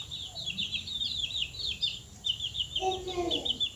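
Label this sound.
rooster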